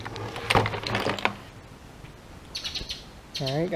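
A sharp knock, then about a second and a half of rustling and clicking handling noise as the camera is moved. After a lull, faint bird chirps come in, and a man's voice begins near the end.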